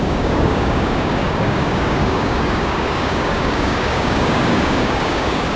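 Ocean surf breaking and washing up the beach as a steady rush, with wind buffeting the microphone.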